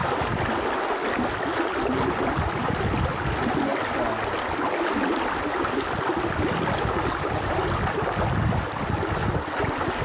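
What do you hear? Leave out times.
Flowing river water: a steady rushing noise with irregular low rumbles coming and going.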